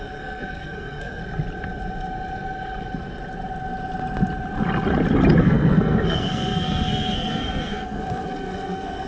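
Underwater sound picked up by a submerged camera: a steady high whining tone runs under a bed of water noise, and a louder rush of low water noise swells up about halfway through.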